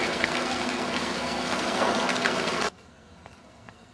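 Steady rushing of water with a low hum beneath it, cut off abruptly about three seconds in, after which it is much quieter.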